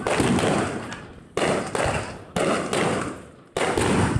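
Fireworks display: aerial shells bursting, with three sharp bangs about a second apart, each followed by a long fading echo.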